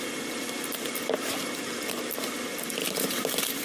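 A K-pop album's card and plastic packaging being handled: scattered soft rustles, with a sharp tap about a second in and a cluster of taps and rustles near the end.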